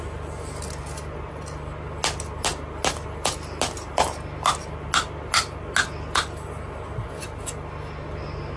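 Eleven sharp, evenly spaced taps on a hollow chocolate surprise egg, about two and a half a second, as the shell is cracked open.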